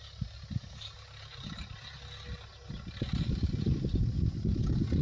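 Mahindra tractor's diesel engine running, a low uneven rumble that grows louder about three seconds in.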